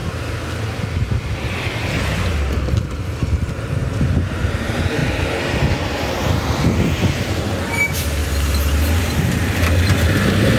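Low rumble of road traffic with wind buffeting the microphone; a vehicle's engine note rises in pitch about nine seconds in.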